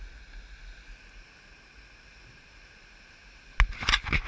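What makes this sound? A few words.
water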